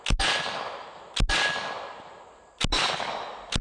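Thompson 1928 submachine gun in .45 ACP fired in semi-auto: four single shots roughly a second apart, each followed by a long fading echo.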